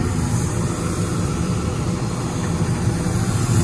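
Develon DX235LCR-5 excavator's diesel engine idling, a steady low drone.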